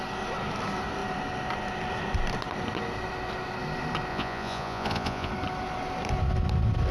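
Steady hum of a small fan running, with a few light clicks and a short low bump near the end.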